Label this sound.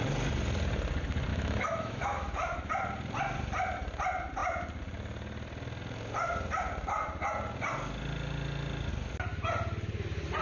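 dog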